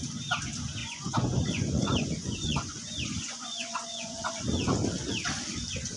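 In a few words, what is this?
bird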